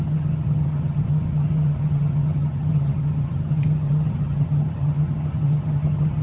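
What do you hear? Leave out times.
City bus engine running with a steady low rumble at low revs, heard from inside the passenger cabin as the bus creeps along.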